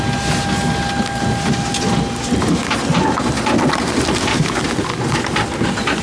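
Cabin noise of a parked Tu-154B-2 airliner: a steady low rumble with a thin whine that cuts off about two and a half seconds in. It is followed by irregular knocks and rustling close to the microphone.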